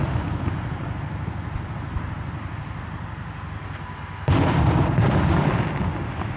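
Aerial fireworks shells bursting. The rumble of an earlier burst dies away, then about four and a half seconds in come two sharp booms about half a second apart, each trailing off over a second or so.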